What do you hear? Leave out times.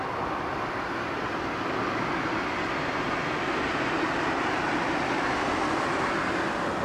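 A passing vehicle.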